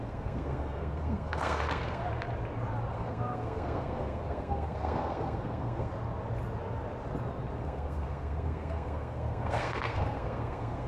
fiesta de san juan, barceloneta
fiesta de san juan
24 June 2010, 02:39